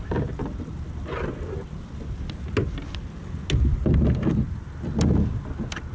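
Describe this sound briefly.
Knocks and clunks of gear and the angler's movements against the plastic hull of a Hobie Outback fishing kayak while he casts, six or so separate hits.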